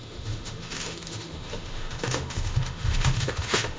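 Foil-wrapped trading card packs rustling and crinkling as they are handled and lifted out of a cardboard hobby box, with a scattering of light clicks and taps as they are set down.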